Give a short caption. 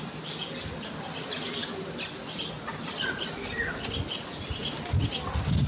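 Small birds chirping faintly with short scattered calls.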